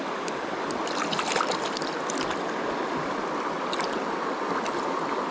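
Shallow river water running steadily over stones and around wading legs, with a few light splashes and ticks as a small brown trout is brought to hand in the water.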